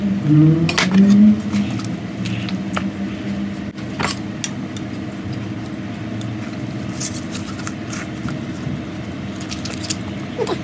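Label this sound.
cutlery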